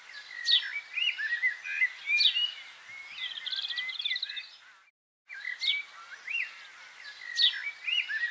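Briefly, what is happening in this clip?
Many small birds chirping, a busy mix of short high calls and whistles.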